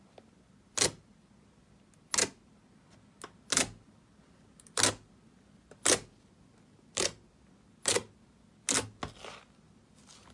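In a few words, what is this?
slime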